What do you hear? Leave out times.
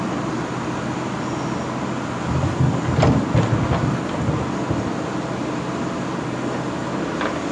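JCB 3DX backhoe loader's diesel engine running steadily while the backhoe arm swings a bucket of soil over a tipper truck.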